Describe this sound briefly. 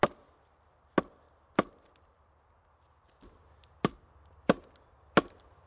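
An axe splitting a short log section by hand.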